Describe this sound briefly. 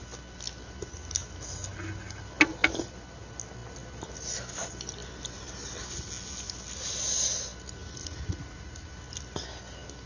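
Close-up mukbang eating sounds: a person chewing and eating spicy instant noodles in soup, with a run of wet mouth noises.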